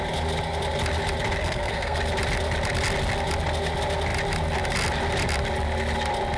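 Polaris RZR side-by-side engine running at a steady pitch while driving over a dirt trail, heard from inside the cab, with short knocks and rattles from the chassis over the bumps.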